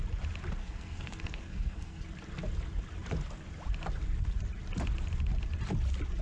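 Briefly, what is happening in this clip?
Water slapping against the hull of a bass boat on choppy current, with wind rumbling on the microphone and scattered light clicks and knocks.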